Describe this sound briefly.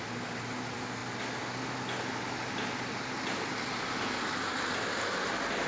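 Mitsubishi light dump truck's diesel engine running as the truck pulls away and drives past.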